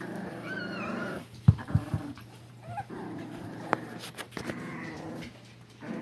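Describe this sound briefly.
Porkie (Pomeranian–Yorkie mix) puppies play-growling in short runs, one after another.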